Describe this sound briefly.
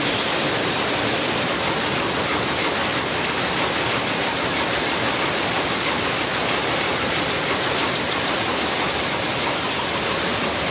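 Several Picanol GTX rapier looms running together at production speed, around 370 rpm, making a loud, steady, dense mechanical clatter with no let-up.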